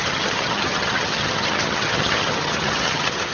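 Chicken pieces sizzling and bubbling in oil and their own juices in a pan on the stove: a steady hiss with fine crackles.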